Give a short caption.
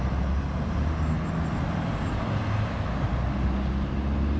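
Road traffic: cars and SUVs driving past, a steady mix of engine hum and tyre noise with a low rumble.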